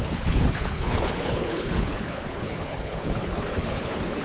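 Sea surf washing against the rocks, with wind buffeting the microphone in gusts.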